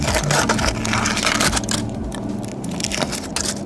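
Foil wrapper crinkling and tearing as it is peeled off a chocolate egg: dense crackling for about two seconds, then thinning out to a few scattered crinkles.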